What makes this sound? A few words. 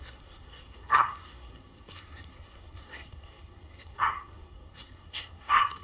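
dog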